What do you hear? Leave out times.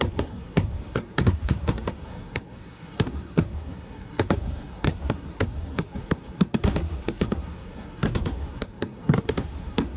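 Kerala temple-festival fireworks (vedikettu).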